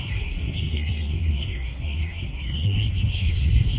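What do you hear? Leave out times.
A dense chorus of many short, high chirps overlapping continuously, over a faint low rumble.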